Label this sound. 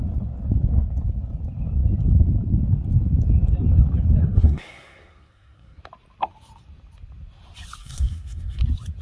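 pouring water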